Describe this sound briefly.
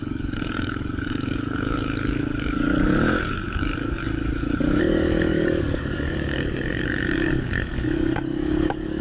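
Dirt bike engine running at low speed, its revs rising and falling repeatedly as the throttle is worked, with a few sharp knocks along the way.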